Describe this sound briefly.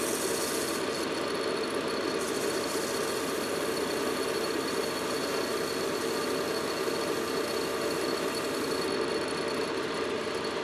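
Metal lathe switched on and running steadily with a steady high whine, spinning a tractor starter armature while its copper commutator is polished with an abrasive strip held against it by hand.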